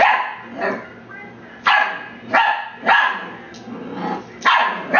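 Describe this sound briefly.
Ten-week-old dachsador puppy (half Labrador, half dachshund) barking at her own reflection in a glass door.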